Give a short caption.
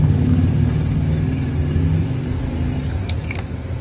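A low rumble that swells and fades slowly, with a few faint clicks.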